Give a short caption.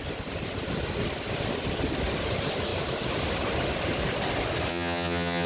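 Ocean surf breaking and its foamy wash running up a sand beach: a steady rushing that swells and eases a few times. Underneath is a low rumble of wind on the microphone.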